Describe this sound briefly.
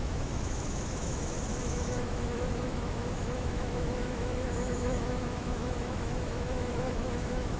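A flying insect buzzing close to the microphone, a steady hum that wavers slightly in pitch, with short high chirps of meadow insects here and there over a steady background hiss.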